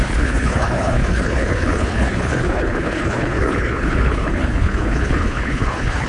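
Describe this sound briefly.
Outdoor city ambience: a steady low rumble of wind and distant traffic, with faint voices of passers-by and many short, high bird chirps.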